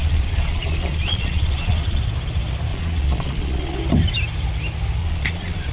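Steady low wind rumble on the microphone, with scattered short bird chirps and a single sharp knock about four seconds in.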